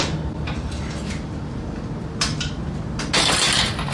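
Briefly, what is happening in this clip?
Harley-Davidson touring motorcycle's V-twin engine running at idle just after starting.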